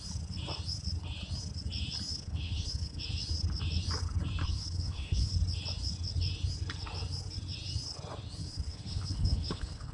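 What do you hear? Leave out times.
Insects chirping in a steady run of short, high pulses, faint, with the pulses coming faster in places. A few faint ticks are mixed in.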